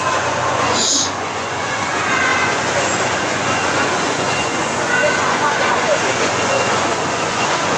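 Busy indoor shopping-mall ambience: a steady rushing hum with faint distant voices, and a brief hiss about a second in.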